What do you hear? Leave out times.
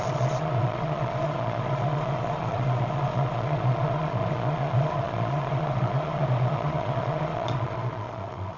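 Wood lathe running with a steady motor hum while sandpaper rubs on the spinning alder plate.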